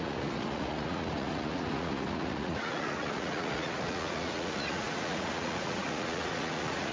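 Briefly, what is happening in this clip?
Steady rush of ocean surf breaking on a sandy beach.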